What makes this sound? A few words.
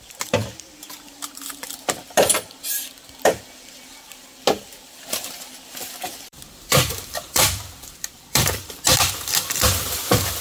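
knocking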